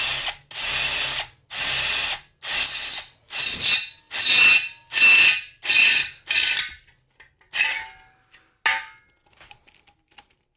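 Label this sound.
cordless drill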